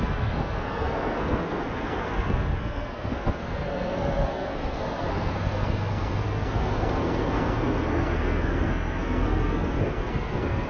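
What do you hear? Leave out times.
Steady rush of wind and road noise from an electric scooter riding in traffic, with cars running alongside.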